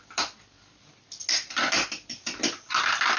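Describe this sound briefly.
Small objects being handled: scattered light clicks and clatters.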